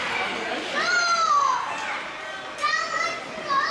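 High-pitched children's shouting and cheering during a scramble in front of the net at a ringette game. One long falling yell comes about half a second in, with shorter shouts near the end.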